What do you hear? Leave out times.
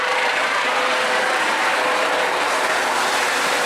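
Air-ambulance helicopter flying low directly overhead, its turbine and rotor running loud and steady with a faint whine.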